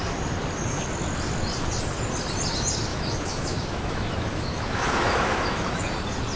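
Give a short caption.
Birds chirping.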